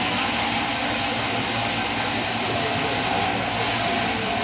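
Overhead-drive sheep-shearing handpiece running steadily as it clips through a sheep's fleece, a constant high-pitched buzz over a low hum.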